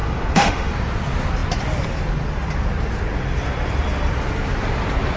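Roadside street ambience: a steady low rumble of passing traffic, with a single sharp knock under half a second in.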